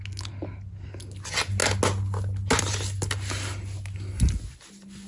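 Plastic DVD case being handled and opened by hand: rustling and rubbing on the plastic, with a few sharp clicks and snaps from the case's clasp and hinge.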